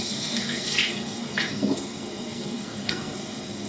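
Tap water running into a bathroom sink while water is splashed onto the face to rinse off facial cleanser, with a few separate splashes. The water gets somewhat quieter about halfway through.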